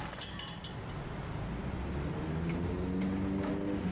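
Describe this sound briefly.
Road traffic noise: vehicles passing in a steady rumble, with a few sharp clatters.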